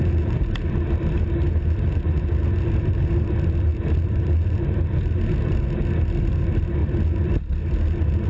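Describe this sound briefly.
Wind rushing over a bicycle stem-mounted GoPro's microphone during a high-speed road descent: a loud, steady, deep rumble with no breaks.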